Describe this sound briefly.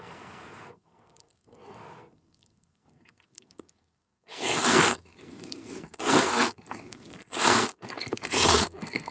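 Wet, close-miked sounds of noodles and seafood being stirred in a bowl of spicy jjamppong soup and lifted out with wooden chopsticks, with dripping and small clicks.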